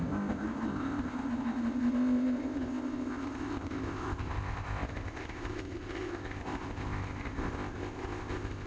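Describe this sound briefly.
BMW race car's engine at racing speed, heard from inside the stripped, caged cabin.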